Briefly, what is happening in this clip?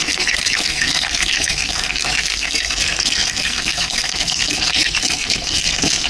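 A spoon stirring borax powder into water in a plastic cup, a continuous rapid scraping and swishing as the borax is dissolved.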